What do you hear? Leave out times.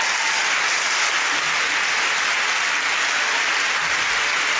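Large concert-hall audience applauding, breaking out abruptly and keeping up at a steady level.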